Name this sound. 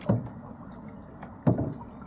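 water splashing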